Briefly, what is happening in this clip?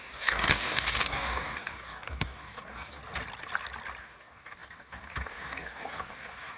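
Whitewater rushing and splashing over a kayak's bow, with irregular louder splashes.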